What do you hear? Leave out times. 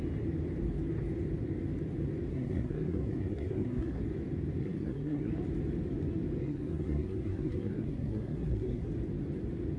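Cabin noise inside a Boeing 737 MAX 9 taxiing: a steady low rumble from its CFM LEAP-1B engines at taxi power and the airliner rolling along the taxiway.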